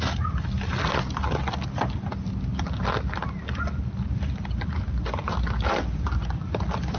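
Cloth towel rubbing and scuffing around a window's seals and frame as it is wiped dry, in irregular strokes with a few sharper ones, over a low steady hum.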